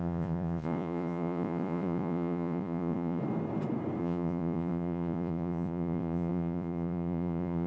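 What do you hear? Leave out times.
Steady cabin noise of a Boeing 777-200 in cruise, heard inside the cabin: the dense rush of airflow and the drone of its jet engines, with a faint high whine whose pitch jumps abruptly a few times.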